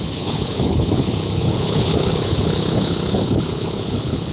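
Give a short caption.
Strong storm wind buffeting the microphone in uneven gusts, with the hiss of storm surf breaking along a seawall behind it.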